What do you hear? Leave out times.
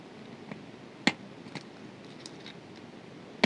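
Small sharp clicks of jewelry pliers working a wire loop.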